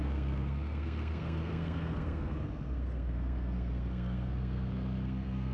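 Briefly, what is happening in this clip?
Heavy diesel logging trucks under load pulling through an intersection, the engines running loud with their pitch stepping up and down as they go through the gears, along with passing car traffic.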